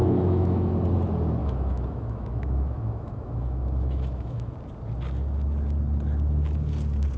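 A car engine running, its low hum bending in pitch at first, then steady. It weakens briefly about four and a half seconds in and comes back.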